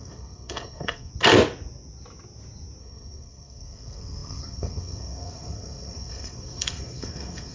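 A single sharp knock about one and a half seconds in, followed by a few faint clicks of tool handling.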